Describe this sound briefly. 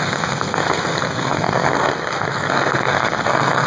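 Steady rain, an even hiss.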